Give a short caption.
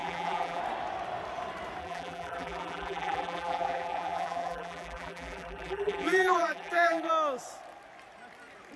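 Arena crowd at a live wrestling match: a dense, steady hubbub of many voices cheering and calling out.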